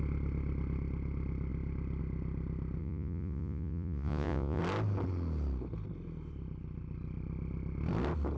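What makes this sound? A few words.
car exhaust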